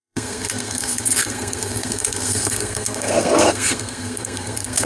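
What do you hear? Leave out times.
Wood fire in a homemade rocket stove drawing hard: a steady buzzing drone of the draft, with frequent sharp crackles and pops from the burning wood.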